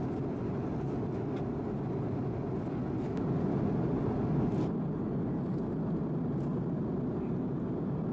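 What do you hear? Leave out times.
Airbus A330-200 cabin noise in cruise: the engines and airflow make a steady, deep, even rush with no let-up.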